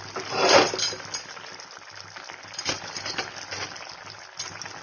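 Thick paneer masala gravy bubbling in a kadai: scattered soft pops and spits, with a louder rush of noise just under a second in.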